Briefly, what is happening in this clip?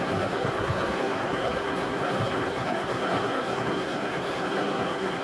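Metal lathe running under load while its cutting tool turns down the outside of a steel tube for a hydraulic jack shaft.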